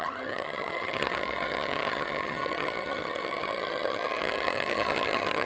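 Electric hand mixer switched on just after the start, its whine rising as the motor spins up and then running steadily while the beaters whip butter cream as custard base is added. A few light clicks near the end.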